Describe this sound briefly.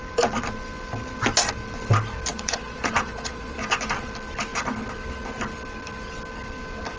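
Large kitchen knife chopping cucumber on a plastic cutting board.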